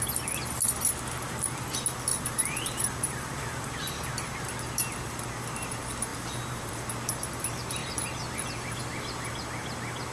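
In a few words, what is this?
bird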